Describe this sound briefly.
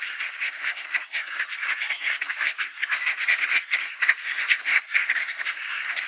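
A large flock of ducks, mostly mallards, calling all at once: a dense, unbroken chatter of overlapping quacks.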